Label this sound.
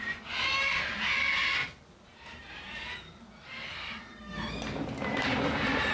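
parrot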